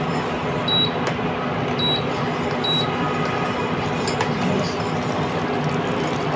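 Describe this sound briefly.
Sugar syrup bubbling in a steel saucepan on an induction cooktop, stirred with a steel spoon, nearly at one-thread consistency.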